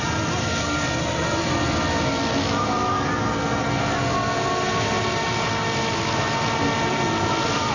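Electric 450-size RC helicopter with an MD500 scale body flying low and close: a steady motor whine and rotor hum made of several held tones, with one very high thin tone, unbroken throughout.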